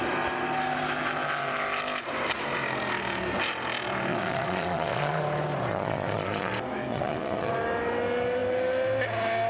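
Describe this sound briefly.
Endurance race cars, sports prototypes and GT cars, passing one after another at speed. Their engines rise and fall in pitch as each car accelerates, changes gear and goes by.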